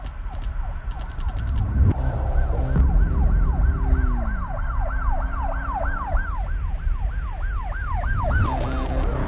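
Siren wailing in quick up-and-down sweeps, about three a second, over a steady low rumble. A few ticks come near the start and a short hiss about nine seconds in.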